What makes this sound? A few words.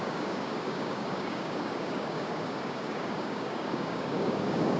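ocean surf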